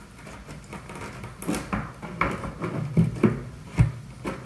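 Series of light knocks and taps as a hand works a tile-faced hidden access panel in its opening, with a heavier knock about four seconds in.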